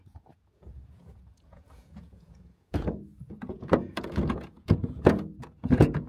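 Maxxair SkyMaxx plastic roof vent being worked by hand. From about three seconds in there are a few thunks, rubbing and creaking as the lid is moved on its lifting arm. A quick run of clicks follows near the end as the fly screen is slid across.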